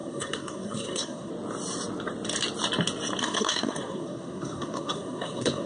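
Crinkling and crackling of a paper drink-mix packet being handled, a scattered run of small sharp clicks and rustles that is busiest in the middle.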